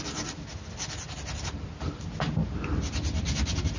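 Felt-tip marker nib scratching faintly on sketchbook paper in short runs of quick strokes, with two soft taps a little after halfway.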